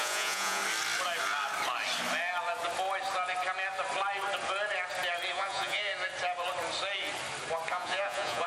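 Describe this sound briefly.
Drag car doing a burnout: the engine revs hard, its pitch rising and falling.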